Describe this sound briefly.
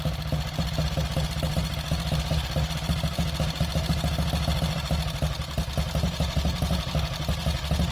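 Jawa 350 OHV single-cylinder four-stroke motorcycle engine running as the bike is ridden up close under throttle.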